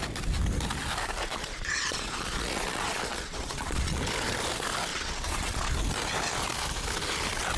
Olsztyn, Polska - Ice skating (2)
Ice skating with lavalier mics inside gloves. Zoom H4n.
Olsztyn, Poland, 3 February 2013, 17:50